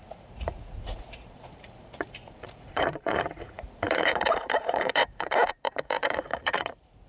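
Close handling noise from a small action camera being picked up and moved: dense rustling and clattering with sharp clicks from about two and a half seconds in, cutting out briefly near the end.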